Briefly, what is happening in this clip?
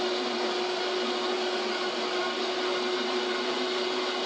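High-powered countertop blender running at a steady high speed through a thick, icy chocolate shake mix, with a tamper pushed down through the lid to keep the mix moving.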